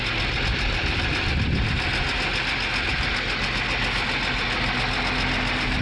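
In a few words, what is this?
truck engine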